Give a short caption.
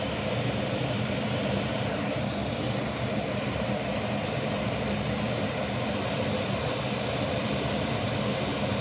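Vacuum cleaner running steadily with a constant high whine, its suction driving a Lego vacuum engine at a very low idle.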